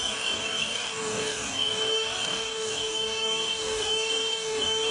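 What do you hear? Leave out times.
Novete cordless handheld wet-and-dry vacuum cleaner's 100 W motor running steadily with a high whine, its nozzle rubbing over carpet with short scuffs throughout.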